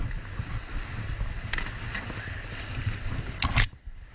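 Inflatable kayak being paddled down a fast, flooded river, with a steady low rumble of rushing water and buffeting on the low-mounted microphone. About three and a half seconds in come two sharp knocks close together as the paddle blade sweeps past the camera.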